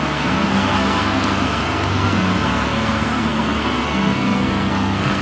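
Kubota MX5200 tractor's diesel engine running steadily as the tractor moves slowly.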